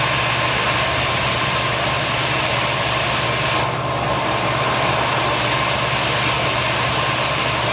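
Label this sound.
hot air station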